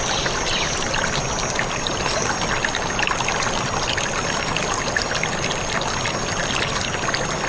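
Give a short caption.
Steady rush of flowing water, splashing and trickling.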